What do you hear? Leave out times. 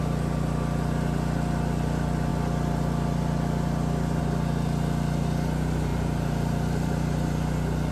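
Barreto walk-behind trencher's engine running steadily at high speed while the trencher digs a trench in soil, with a thin steady whine above the engine note.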